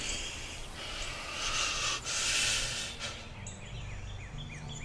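Outdoor ambience: a steady hiss, then from about three seconds in a run of short falling chirps, about three a second, over a low hum.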